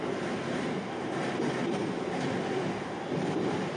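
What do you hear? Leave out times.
Sotetsu 12000 series electric train picking up speed out of a station, heard from the driver's cab: a running rumble that grows louder, with wheels knocking over points and rail joints.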